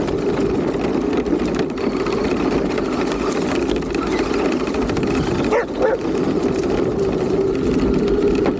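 RC car's motor and drivetrain running steadily as it drives over dirt and dry leaves, with a dog barking briefly about five and a half seconds in.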